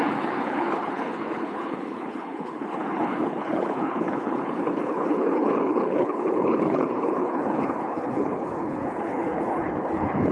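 Boeing 777 airliner's twin jet engines at low approach thrust as it passes on short final and flares over the runway: a steady, even jet noise without clear tones.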